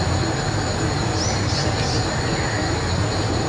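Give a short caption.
Outdoor insect drone: a steady high-pitched buzzing.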